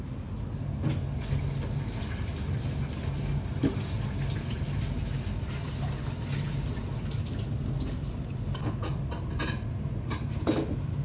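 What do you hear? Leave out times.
Restaurant room tone.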